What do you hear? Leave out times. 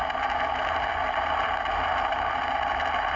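Large engine lathe, an American Pacemaker 20x192, running steadily while a carbide tool cuts into a spinning steel hydraulic cylinder at its blind-end weld, with a low hum under the cutting noise.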